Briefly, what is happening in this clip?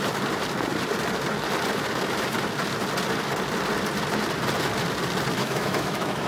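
Heavy rain pelting a car's roof and windscreen, heard from inside the moving car: a steady hiss dotted with many small ticks.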